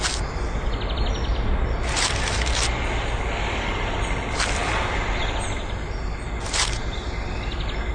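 Steady workshop background noise with a low hum, and short dry swishes every couple of seconds as hands rub, squeeze and crumble foundry moulding sand.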